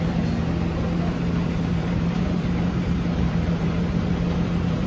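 Steady mechanical hum with one low, even tone and a constant hiss, unchanging throughout.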